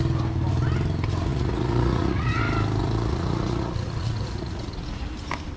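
A small motorbike engine running close by, steady for a few seconds and fading out about four and a half seconds in.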